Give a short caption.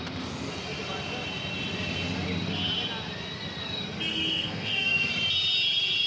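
Busy market street crowd: many voices chattering over passing motorbikes and traffic.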